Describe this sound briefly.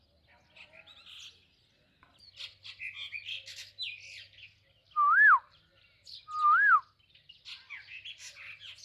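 Birds chirping.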